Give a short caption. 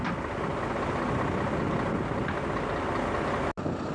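Diesel engine of a fire brigade crane truck running steadily.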